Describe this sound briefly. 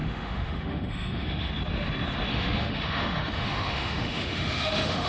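Boeing 777-300ER's twin GE90 turbofan engines at approach power, growing steadily louder as the jet comes in low overhead on final approach.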